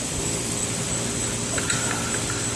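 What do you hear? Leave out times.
Metal bar clamp clicking and knocking as it is set against a wooden board and its screw handle is turned tight.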